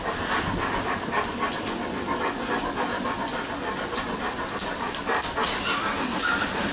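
A dog panting steadily, with a few louder breaths a little past halfway.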